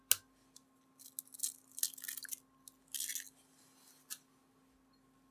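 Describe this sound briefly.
Eggs being cracked one after another into a glass mixing bowl.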